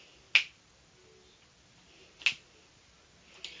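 Two sharp finger snaps about two seconds apart, with a faint short hum between them and two softer snaps or clicks near the end.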